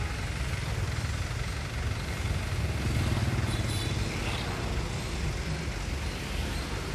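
Steady street traffic with a low engine rumble from passing motorbikes, swelling a little around the middle.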